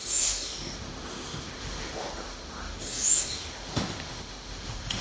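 Two dogs playing: two short, high squeals that fall in pitch, about three seconds apart, and a single knock about four seconds in.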